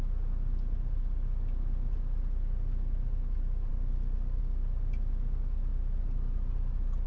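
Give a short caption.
Steady low rumble of a semi-truck's diesel engine heard from inside the cab, with a few faint clicks.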